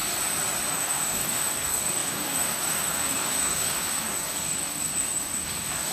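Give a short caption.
Industrial brush sanding machine for wood cabinet doors running, its rotating brush sanding heads and drive motors making a steady, continuous mechanical noise.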